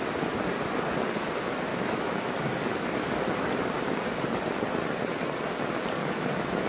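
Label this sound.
rain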